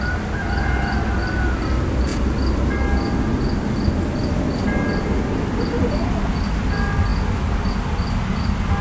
La Vy des Pierres, Leschaux, France - près du poulailler
Col de Leschaux, l'angelus sonne près d'un poulailler .
France métropolitaine, France, 17 July 2021